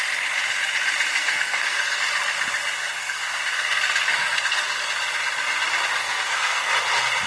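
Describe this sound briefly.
Engine of a distant loaded Shaktiman truck running steadily as it crawls along a hillside dirt track, heard as a faint even drone.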